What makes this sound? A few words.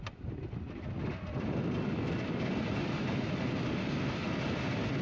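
wind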